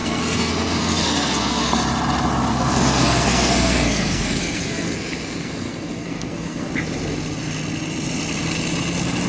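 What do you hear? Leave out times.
Motor vehicle traffic driving past.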